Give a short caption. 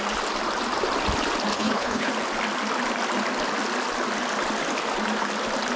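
Shallow stream running over rocks and pebbles: a steady rush and babble of water.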